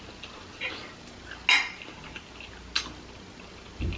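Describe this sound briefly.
Metal fork clinking and scraping against a plate of rice and noodles: several short sharp clinks.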